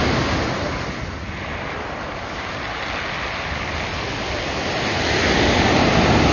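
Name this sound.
sea waves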